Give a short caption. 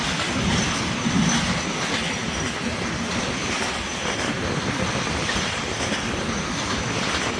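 Container freight train's wagons rolling past in a steady rumble, the wheels clattering over the rail joints.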